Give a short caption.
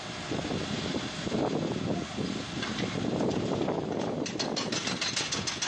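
Excavator working at the base of a concrete minaret: its engine runs with irregular knocks and scraping.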